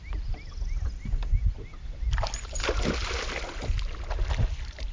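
Lake water lapping and slapping against the hull of a bass boat, with a bird giving a quick run of about seven short chirps in the first two seconds. About two and a half seconds in, a rush of hiss lasts around a second.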